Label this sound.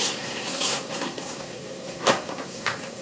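plastic wrapping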